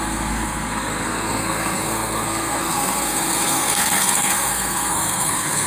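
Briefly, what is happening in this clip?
Upright vacuum cleaner running steadily as it is pushed over carpet, a constant motor whine with rushing air.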